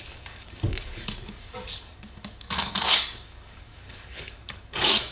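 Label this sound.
utility knife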